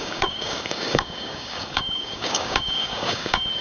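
Axe head striking the top of a wooden stake, driving it into the pond bed: five sharp, evenly spaced blows about one every 0.8 s, most followed by a short high ring.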